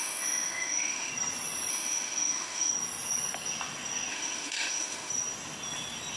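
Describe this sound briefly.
A few sharp clicks of metal tools being handled and set down on a hard tray.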